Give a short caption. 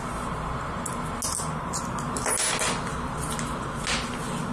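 Hands handling a calfskin leather wallet: soft rustling with scattered small clicks and taps as it is opened, a card is pulled from a slot and it is folded shut.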